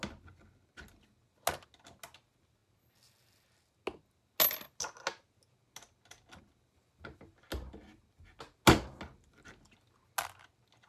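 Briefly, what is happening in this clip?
Irregular sharp metallic clicks and clinks from pulling bullets out of 7.62 NATO cartridges with a press-mounted bullet puller and handling the loose bullets and brass cases.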